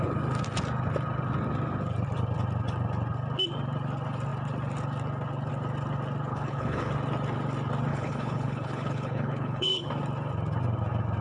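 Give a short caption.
Motorcycle engine running steadily while being ridden.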